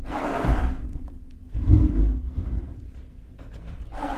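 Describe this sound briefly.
Handling of a heavy rusty cast-iron sad iron in a plastic tray.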